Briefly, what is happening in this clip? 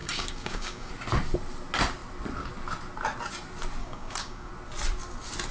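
Trading cards handled with light clicks.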